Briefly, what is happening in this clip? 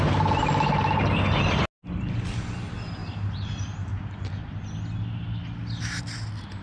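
A vehicle engine running steadily with a low hum, with birds chirping.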